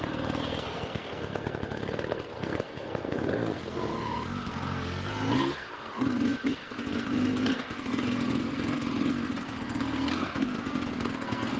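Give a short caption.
Hard enduro dirt bike engines revving up and down under load on steep, rough trail sections.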